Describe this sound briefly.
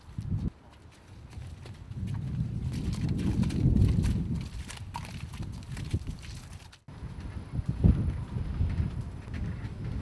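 A horse moving about, its hooves on the ground, over heavy low rumbling noise.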